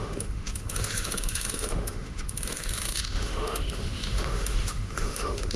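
Spinning reel clicking in a rapid, irregular run of ticks while a large pike is fought on light line.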